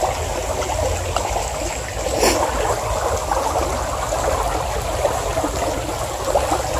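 A river flowing steadily: an even babble of moving water, with a short knock about two seconds in.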